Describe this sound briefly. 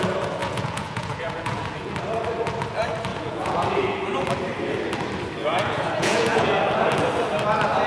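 Small juggling balls being tossed, caught and dropped onto a sports-hall floor, heard as many short knocks and bounces.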